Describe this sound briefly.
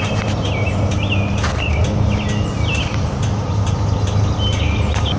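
Birds singing short repeated chirpy phrases over the faint, steady drone of a periodical cicada chorus, with a low rumble underneath.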